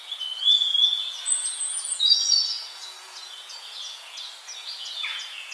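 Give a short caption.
Several birds singing and chirping at once.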